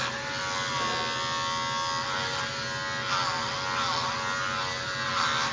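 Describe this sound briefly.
Electric clippers buzzing as they shave a cat's matted fur, a steady tone with the pitch wavering as the blades cut.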